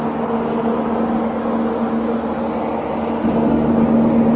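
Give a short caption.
Steady electrical hum of a few steady tones, typical of a nearby power substation and high-voltage lines.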